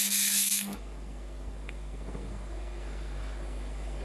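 E-cigarette dripper atomizer firing at 40 watts as air is drawn through it: a hiss lasting about a second, with a faint steady low hum under it. Only faint room noise follows.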